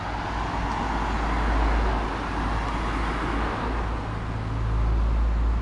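Road traffic: cars driving along the road below, a steady hiss of tyres and engines over a low rumble. It swells about two seconds in and again near the end as cars pass.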